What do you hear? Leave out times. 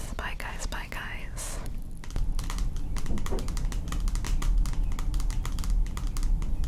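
Fingertips and nails tapping rapidly and lightly on a glossy magazine cover.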